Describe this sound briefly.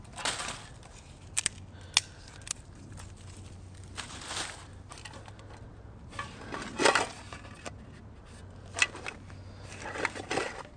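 Dry leaves and twigs being handled, snapped and laid in a steel fire ring.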